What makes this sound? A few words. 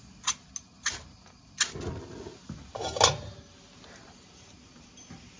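skillet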